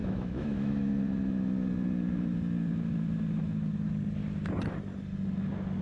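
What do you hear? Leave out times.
Honda CRF150R dirt bike's single-cylinder four-stroke engine running at road speed.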